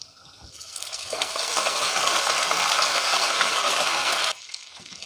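Curry leaves and slit green chillies sizzling in hot oil. The sizzle swells about half a second in as the leaves hit the oil, then cuts off suddenly near the end.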